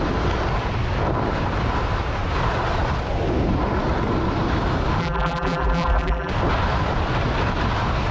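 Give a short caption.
Skis running over freshly groomed corduroy snow.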